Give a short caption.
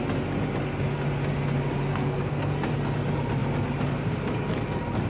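Tractor engine running steadily under load, driving a Jaylor 5350 vertical TMR mixer and its side discharge conveyor as the wagon unloads a heifer ration, with a continuous rapid clatter from the conveyor and falling feed.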